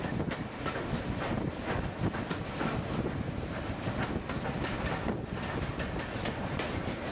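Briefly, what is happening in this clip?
Steam-hauled train running downhill, its wheels clattering over the rail joints in an irregular clickety-clack over a steady running rumble.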